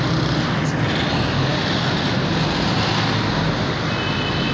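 Motorcycle engine running steadily while riding, heard from the rider's seat, with street traffic around. A brief, faint high steady tone sounds near the end.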